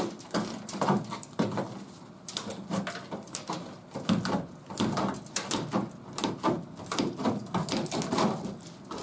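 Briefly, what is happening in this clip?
Aviation tin snips cutting through rusted car sheet metal, a run of sharp snips and crunching cuts.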